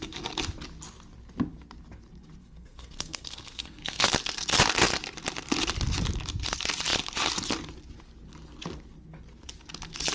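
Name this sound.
card pack wrapper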